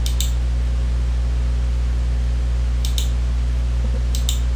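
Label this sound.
computer mouse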